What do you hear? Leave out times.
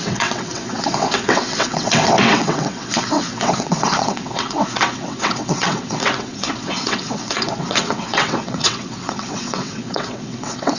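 Pug licking and snuffling at a rubber KONG toy to work spray cheese out, making a run of irregular wet clicks and lip-smacks with snorting breaths through its flat nose.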